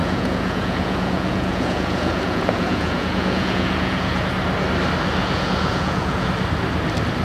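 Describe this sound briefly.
A ship's engines running with a steady low hum, under wind and water noise.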